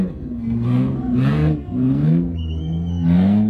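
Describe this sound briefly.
Jeep Cherokee's engine revving hard under load on a steep dirt climb.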